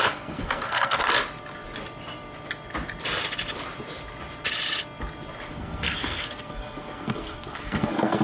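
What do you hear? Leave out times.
Plastic toy hauler trucks and a small die-cast car handled on a tabletop: irregular clicks, clatters and short scrapes of hard plastic and metal knocking and sliding.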